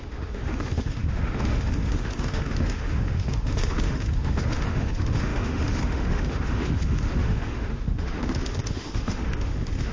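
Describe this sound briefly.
Pivot Firebird full-suspension mountain bike descending a dirt singletrack at speed: steady wind buffeting on the action camera's microphone and tyre rumble, with frequent knocks and clatters as the bike runs over roots and rocks.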